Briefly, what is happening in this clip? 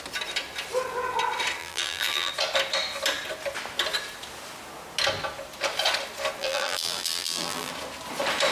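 Ratchet and slotted oxygen-sensor socket working an oxygen sensor loose from the exhaust manifold.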